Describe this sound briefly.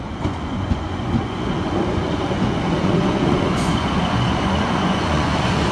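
Class 153 single-car diesel railcar arriving and passing close by.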